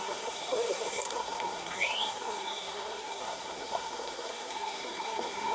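Underwater recording of steady hiss and hum, with a faint false killer whale whistle rising in pitch about one and a half seconds in and a few faint clicks.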